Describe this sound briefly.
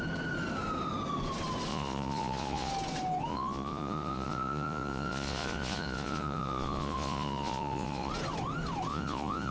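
Fire engine siren heard from inside the cab while the truck runs to a call.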